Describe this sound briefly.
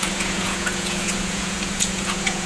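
Eating by hand: small irregular clicks and smacks from chewing and from fingers working watered rice (pakhala) in a steel bowl, over a steady low hum.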